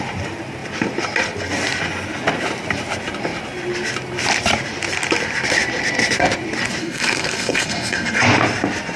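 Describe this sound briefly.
Hands turning over and handling a small printed watch box while trying to open it: scattered light taps, knocks and rustles.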